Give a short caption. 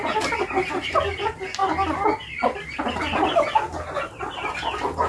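A group of chickens clucking continuously while they feed at a trough, many short overlapping clucks with no pause.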